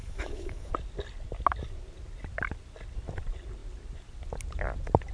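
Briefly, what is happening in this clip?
Muffled water sound heard through a submerged camera: a low rumble with scattered clicks and knocks as a small dog paddles through the lake water.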